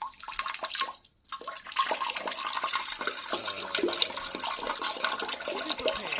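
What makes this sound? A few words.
toilet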